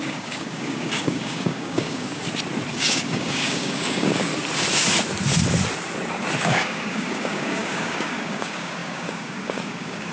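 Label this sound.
snow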